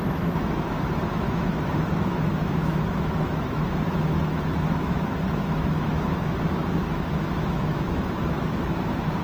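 Montreal Metro MPM-10 Azur rubber-tyred train heard from inside the car as it rolls along the station platform: a steady rumble with a constant low hum.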